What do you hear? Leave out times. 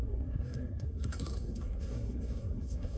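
A person chewing and biting French fries, with several short crunching bursts over a steady low hum.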